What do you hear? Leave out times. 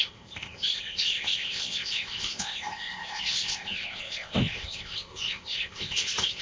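Many aviary birds chirping and calling at once, a dense unbroken chatter.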